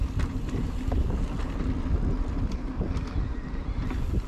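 Wind buffeting the microphone of a mountain bike riding down a dirt trail: a steady low rumble with scattered clicks and rattles from the bike and tyres, easing off near the end.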